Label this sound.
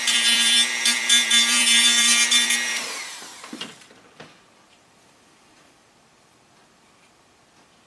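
rotary tool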